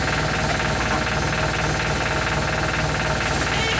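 Steady mains hum with a fast, even buzz, from electrical equipment running in the workshop.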